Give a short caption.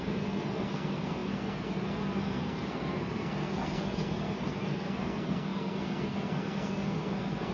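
Steady hum inside a TTC streetcar standing or creeping along, with street traffic passing outside.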